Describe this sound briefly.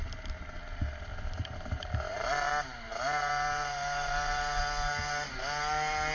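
KTM 50 SX's small two-stroke single-cylinder engine revving hard while riding, its high buzzing pitch dropping off and climbing back up several times as the throttle is eased and reopened. Under it runs a low rumble of wind and knocks from the bumpy track.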